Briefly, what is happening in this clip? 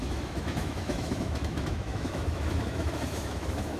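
BNSF intermodal freight train of trailer-carrying flatcars passing close by.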